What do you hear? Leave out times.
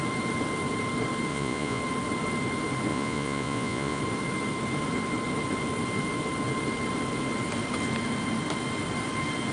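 A machine running steadily with a dense low rumble.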